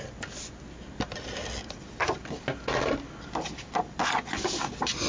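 Cardstock being handled and shuffled on a craft mat: paper sliding and rustling, with several light taps and knocks, the loudest a little past halfway.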